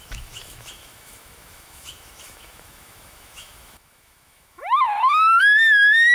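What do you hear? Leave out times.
Elk bugle: a long, high whistle that climbs and holds.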